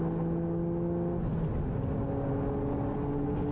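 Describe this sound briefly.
Toyota GR Yaris's turbocharged three-cylinder engine, heard from inside the cabin under hard acceleration on track. It climbs up through the revs again and again, with short breaks where gears are changed and stretches where the driver eases off.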